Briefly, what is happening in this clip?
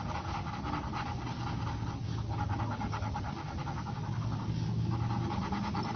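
Graphite pencil shading on paper: rapid, rhythmic back-and-forth scratching strokes, with short pauses when the pencil lifts.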